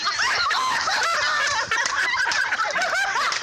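Several people laughing hard together, with rapid, high-pitched cackling.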